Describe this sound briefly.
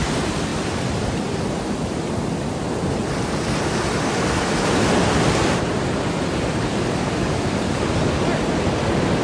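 Ocean surf washing onto a beach, a steady rush that swells and ebbs as the waves come in, with some wind on the microphone.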